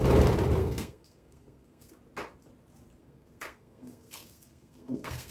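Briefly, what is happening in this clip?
Budgerigars moving over a plastic bag of greens and a bunch of dill.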